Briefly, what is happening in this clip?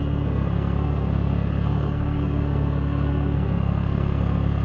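Stihl MS 500i two-stroke chainsaw at full throttle.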